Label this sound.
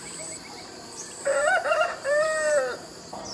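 rooster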